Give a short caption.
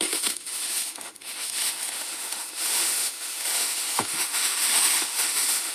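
Plastic courier mailer bag crinkling and rustling as it is pulled off a cardboard shoebox, with a few sharp snaps along the way.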